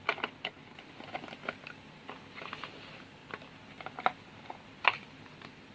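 Light clicks, taps and scrapes of small cardboard jewelry boxes being handled and set down on a wooden table as a lid is taken off. A quick run of clicks comes at the start, and a single louder knock about four and a half seconds in.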